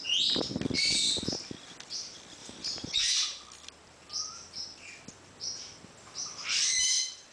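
An African grey parrot gives three short bursts of high calls and squawks, spread a few seconds apart. During the first burst there are a few sharp clicks and cracks of a wooden toy being chewed.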